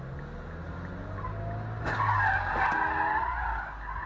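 Car tires squealing in a skid, starting suddenly about two seconds in and lasting under two seconds with a wavering pitch, over the steady low hum of a vehicle.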